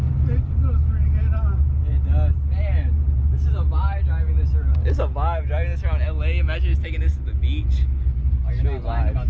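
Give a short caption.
Car engine with a valved performance exhaust pulling hard.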